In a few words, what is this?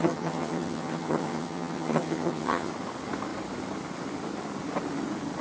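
rain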